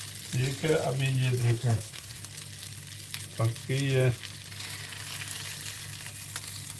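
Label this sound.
frying fish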